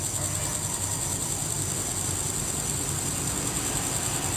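Diesel train engine running with a steady low rumble, under a constant high-pitched whine.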